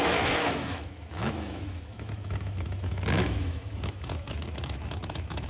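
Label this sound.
race car engine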